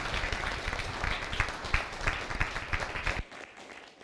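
Audience applauding, many hands clapping, fading away near the end.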